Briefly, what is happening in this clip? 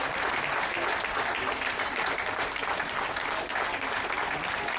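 Audience applauding steadily: many hands clapping at once in a dense, even patter that keeps up throughout.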